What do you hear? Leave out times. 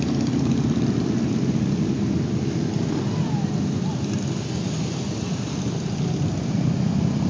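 Cruiser motorcycles riding past one after another, their engines running in a steady low rumble.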